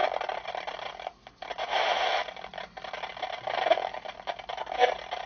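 Polterpod spirit box sweeping through radio channels: choppy static broken into clipped radio fragments, cutting out briefly a couple of times.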